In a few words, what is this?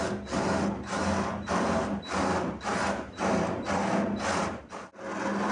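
drill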